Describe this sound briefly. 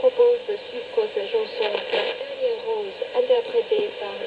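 French-language shortwave broadcast speech heard through the loudspeaker of a home-built shortwave receiver, tuned with its sharp (about 5 kHz) IF filter switched in. The sound is narrow and tinny, with a steady hiss behind the voice.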